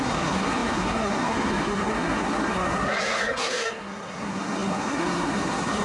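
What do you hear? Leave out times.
Dennis fire engines moving off with sirens and horns sounding over their diesel engines, a loud continuous din.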